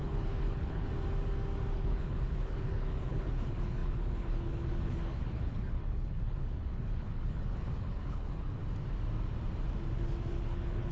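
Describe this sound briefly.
Van driving on an unpaved road, heard from inside the cab: a steady low road-and-tyre rumble under an engine hum whose pitch dips and rises a few times as the speed changes.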